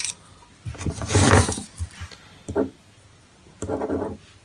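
Handling noises from an aluminium tactical pen being put back together and uncapped: a click at the start and a louder rustle about one and a half seconds in. Near the end comes a short scratching of the pen tip on paper as writing begins.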